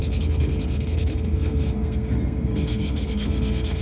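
Black Sharpie marker scribbling back and forth on paper in rapid short strokes, filling in a small shape; faint.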